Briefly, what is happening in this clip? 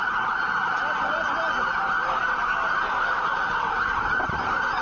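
Several police car sirens sounding at once, their rising and falling wails overlapping.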